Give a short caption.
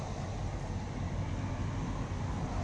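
Steady low rumble of highway traffic.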